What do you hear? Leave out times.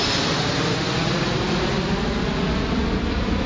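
Jet engines of a four-engine airliner flying away.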